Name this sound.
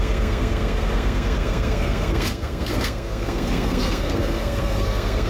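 car crusher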